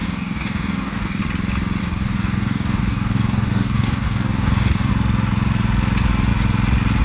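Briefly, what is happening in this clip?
Small petrol engine of a Hulk-1 walk-behind cultivator fitted with a plough, running steadily and growing louder as the machine comes closer.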